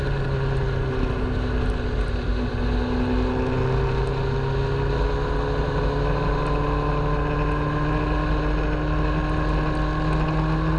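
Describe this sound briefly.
Sport motorcycle engine heard from a camera mounted on the bike, running hard on track.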